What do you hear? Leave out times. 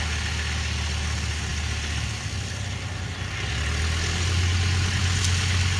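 Fleet Model 7 biplane's radial engine running at low power as the plane taxis, with a steady low drone.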